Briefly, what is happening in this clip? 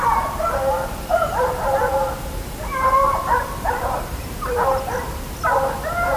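Boar-hunting dogs whining and yelping, many short, high calls overlapping.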